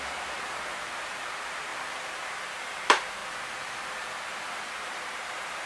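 Steady hiss of background noise, with a single sharp click a little over two and a half seconds in.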